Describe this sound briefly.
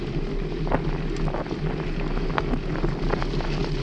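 Wind buffeting a handlebar-mounted camera's microphone over the steady rumble of mountain-bike tyres rolling on a dirt forest trail, with frequent small clicks and rattles from the bike over bumps.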